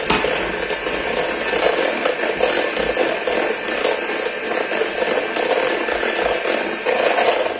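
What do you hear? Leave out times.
Electric hand mixer running steadily as its beaters whisk pancake batter in a bowl.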